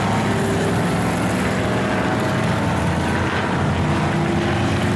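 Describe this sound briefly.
Dirt-track race car engines running on the oval, a dense steady drone with pitches sliding up and down as the cars accelerate and lift around the track.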